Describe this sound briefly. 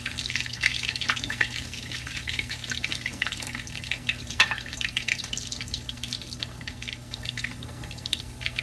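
Fish cakes shallow-frying in about half an inch of hot oil in a skillet.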